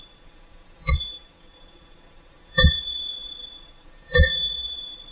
Sound effects > Objects / House appliances
Knife sound recording